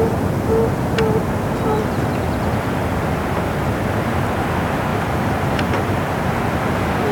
Pierce Point Ranch barn ambience
quietude at the Pierce Point Ranch in Point Reyes park
CA, USA, 12 April, ~09:00